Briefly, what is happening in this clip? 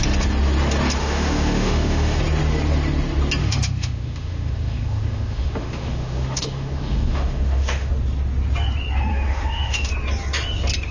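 Wrench clicking and clinking on the rocker-arm adjusting screws of a Mitsubishi 4D56 diesel as the valve clearances are being set.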